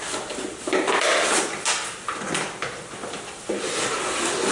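Paper packaging rustling and crinkling as things are taken out of a small paper shopping bag, in irregular handling strokes, the sharpest about half a second in and near the end.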